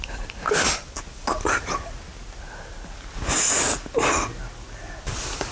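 A man crying: wet sniffles and sobbing breaths through the nose, four or five short bursts with pauses between them.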